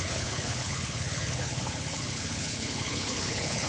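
Steady low rumble with an even hiss over it.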